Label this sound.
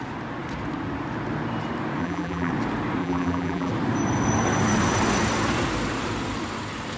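traffic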